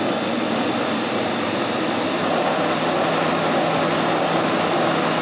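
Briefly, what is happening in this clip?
Metal lathe running while screw-cutting a 1.75 mm pitch thread in a mild steel shaft, a steady motor and gear hum.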